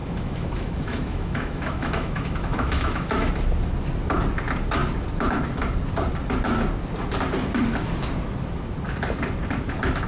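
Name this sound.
cat claws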